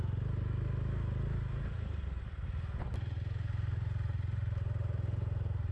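Motorcycle engine running at a steady pitch, with a single sharp click about three seconds in. The sound starts and cuts off abruptly.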